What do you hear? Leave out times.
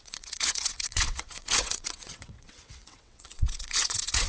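Foil trading-card packs being torn open and crinkled by hand, in irregular rips, with a few sharp taps as cards are set down on a stack on the table.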